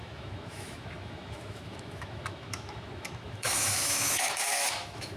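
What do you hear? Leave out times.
Cordless drill driving a screw into the wooden table frame.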